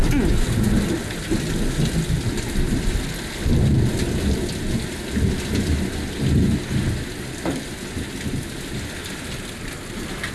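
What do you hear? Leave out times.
Thunderstorm: steady rain falling, with thunder.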